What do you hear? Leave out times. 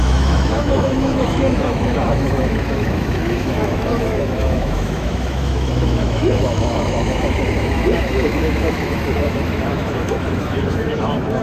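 Street traffic: a car passing with a low rumble, over a low murmur of voices.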